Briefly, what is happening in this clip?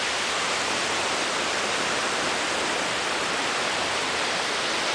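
Small ocean waves breaking and washing up the shore.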